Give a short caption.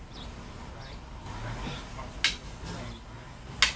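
Rattan escrima sticks clacking together as strikes meet blocks.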